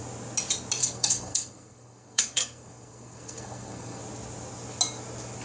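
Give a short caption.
Metal spoon clinking and scraping inside a steel soup can while the last of the condensed cream of mushroom soup is dug out.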